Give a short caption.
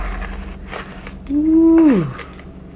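A metal spatula scraping and rubbing against a metal sheet pan as it works under a slice of crescent-dough pizza.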